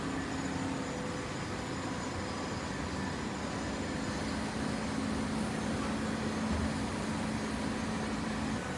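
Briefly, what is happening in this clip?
TCM horizontal hydraulic baler running: a steady machine hum from its hydraulic power pack, with a higher whine that comes and goes.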